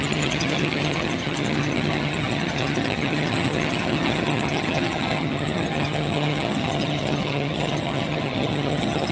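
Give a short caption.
Dasmesh harvester threshing mustard, its engine and threshing works running loud and steady under the load of stalks being fed in.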